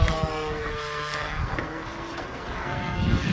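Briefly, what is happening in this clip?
Control-line stunt model airplane's engine and propeller droning in flight. Its pitch slowly falls and rises again as the plane circles on its lines.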